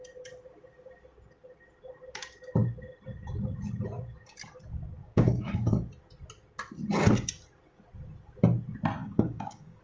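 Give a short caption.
An electric clothes iron being taken apart with a screwdriver on a wooden bench: irregular metallic clicks, clinks and knocks as screws are turned and the metal cover and parts are handled.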